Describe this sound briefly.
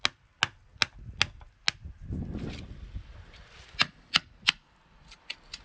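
A wooden baton knocking on a blade driven into a birch log, batoning it along to split the log.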